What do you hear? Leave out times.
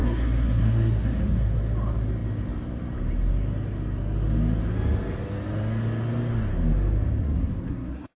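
Vehicle engine revving under load, rising and falling repeatedly, as it tows a van stuck in mud out on a tow rope.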